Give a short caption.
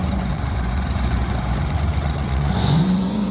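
Twin-turbo V8 Pontiac GTO held on the line, with a high whine rising as the turbos spool.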